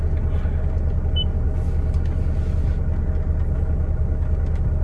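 Steady low rumble of a Toyota Fortuner idling, heard inside the cabin. Two short high beeps from the infotainment touchscreen sound about a quarter second and a second in.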